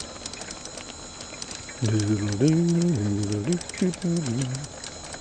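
A man's voice close to the microphone, starting a little over one and a half seconds in and lasting about three seconds, held on steady pitches in drawn-out wordless sounds rather than clear words; before and after it there is only low background noise.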